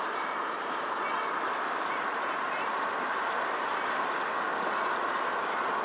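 Steady rushing wind and road noise from a car driving at speed with its side window open.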